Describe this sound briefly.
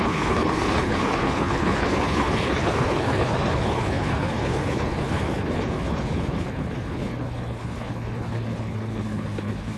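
KTM 1290 Super Duke R's V-twin engine at track speed, heard from the rider's seat over heavy wind rush. Its pitch holds.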